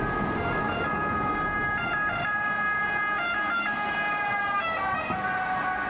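Italian ambulance siren sounding as the ambulance drives past, with road and engine noise underneath. The siren's pitch drops slightly as it passes. The sound starts and cuts off abruptly.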